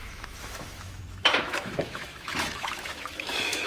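Water splashing in a kitchen sink as dishes are washed up, starting suddenly about a third of the way in after a low hush.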